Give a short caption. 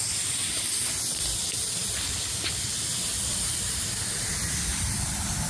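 Pop-up lawn sprinkler spray heads of an automatic in-ground irrigation system spraying water, a steady hiss.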